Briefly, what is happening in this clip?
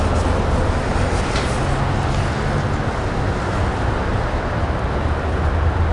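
Steady low rumbling background noise with a constant hum underneath, unchanging throughout.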